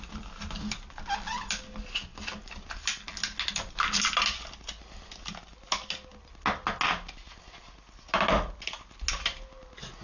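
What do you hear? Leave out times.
Stiff plastic blister packaging being cut and pried open with a folding knife: a run of crackles, scrapes and sharp clicks.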